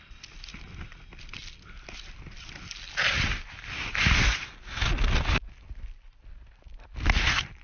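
Rough rushing noise on a helmet camera's microphone as it is engulfed in avalanche snow, with several loud bursts about a second apart.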